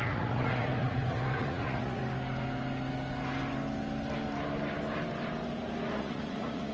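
Onboard sound of a radio-controlled model aircraft's motor and propellers: a steady hum of several pitches over a rush of air. Near the end the pitch climbs sharply as the throttle is opened.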